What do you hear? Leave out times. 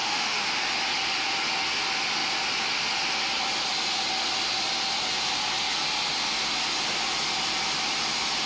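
Sawmill band saw running: a loud, steady whir and hiss with a thin high whine.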